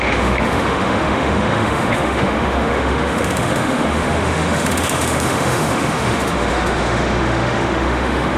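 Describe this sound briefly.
Steady city traffic noise, a low rumble under an even hiss, with a few faint clicks.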